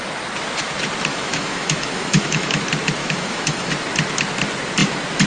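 Computer keyboard being typed on: a quick run of faint key clicks starting about half a second in, ending with two louder strokes.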